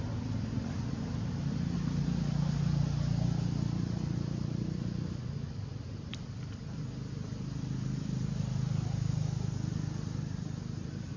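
Low, steady engine drone that swells louder twice and eases off again, like a motor vehicle running.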